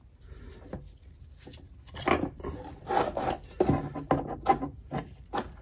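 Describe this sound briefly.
Small metal clicks and clinks of hand tools and screws as the ignition stator plate is unbolted and taken off a KTM SX 85 two-stroke engine's crankcase.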